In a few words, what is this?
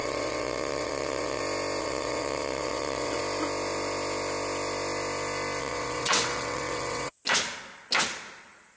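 circular saw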